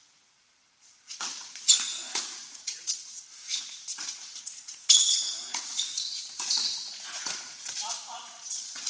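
Tennis balls struck by rackets and bouncing on a hard court during a doubles rally, mixed with sneakers squeaking on the court surface. The hits begin about half a second in, after a short quiet stretch, and come at an irregular pace.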